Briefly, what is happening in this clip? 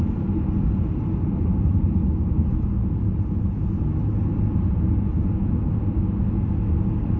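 Car driving on a motorway: a steady low rumble of road and engine noise.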